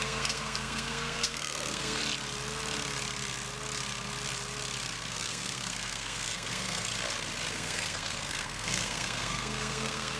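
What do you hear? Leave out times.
Stump grinder's engine running steadily while its toothed cutting wheel grinds into a tree stump, throwing wood chips. The engine's pitch wavers a little as the wheel bites into the wood.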